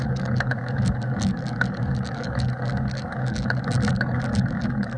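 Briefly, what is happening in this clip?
Bicycle being ridden along a snowy trail: a steady low rumble of tyres and drivetrain, with many small clicks and rattles throughout.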